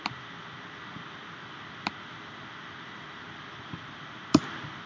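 A few sharp clicks from working the computer, the loudest about four and a half seconds in, over the computer's steady whirring hiss.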